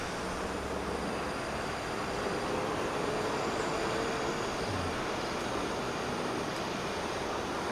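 Steady outdoor background noise, even and unbroken, with a faint hum for a couple of seconds near the middle.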